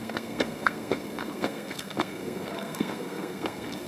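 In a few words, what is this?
chewing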